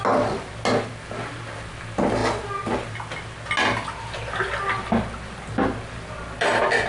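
Metal spatula scraping and clanking against an aluminium karahi while stirring a thick onion-and-spice masala. The sharp, irregular knocks come about once a second, with a quick cluster near the end.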